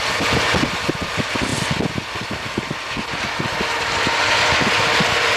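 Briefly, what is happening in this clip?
Santa Fe diesel locomotives in dynamic braking, heard from a vehicle pacing alongside.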